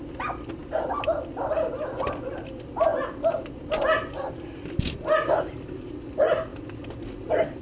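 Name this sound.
dog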